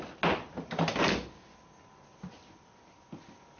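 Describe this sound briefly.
Plastic side panel of a Yamaha Grizzly 450 quad being pulled off its fastenings.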